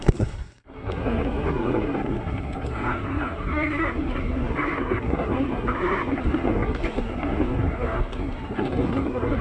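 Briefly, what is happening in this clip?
Mountain bike on the move down a trail.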